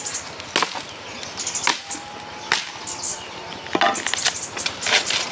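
A curved hand blade chopping a dry wooden pole: about six sharp strikes, roughly one a second.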